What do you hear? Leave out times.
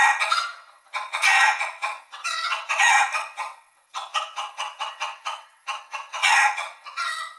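Chickens clucking.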